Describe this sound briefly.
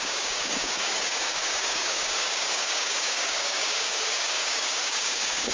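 Heavy rain falling steadily on trees and garden foliage, an even hiss.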